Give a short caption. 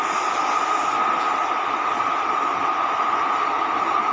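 Cabin noise of an SMRT C151C metro train running between stations: steady wheel-on-rail rumble with an echoey hum from its traction motors, unbroken throughout.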